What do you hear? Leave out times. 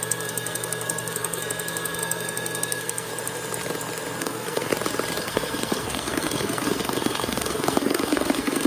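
KitchenAid stand mixer running at speed.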